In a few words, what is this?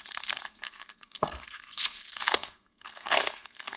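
card pack wrapper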